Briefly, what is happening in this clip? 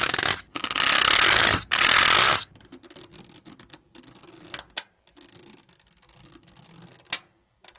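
Small magnetic balls being handled on a table.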